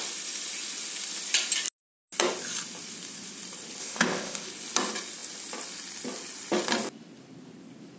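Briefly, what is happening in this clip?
Pumpkin pieces frying in hot mustard oil in a metal pan, sizzling steadily while a steel spoon stirs them, with sharp clicks and scrapes of the spoon against the pan now and then.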